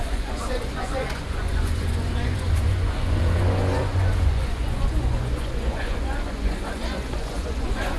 Place La Fayette, Angers, France - (595) Marché La Fayette
Binaural recording of Marché La Fayette.
recorded with Soundman OKM + Sony D100
sound posted by Katarzyna Trzeciak